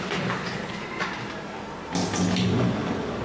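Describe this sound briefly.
Plastic salad spinner whirring as its basket spins, throwing rinse water off freshly washed leafy greens to dry them.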